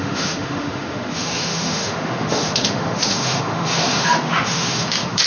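Aerosol spray can hissing in a series of short bursts, about eight, as it is sprayed along a steel sword blade. The bursts are uneven in length, from a quick puff to nearly a second, with brief gaps between them.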